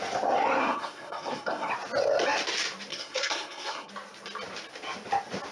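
Dogs playing, with two short bursts of dog vocalizing, the first under a second in and the second about two seconds in, then softer scuffling and a few light taps.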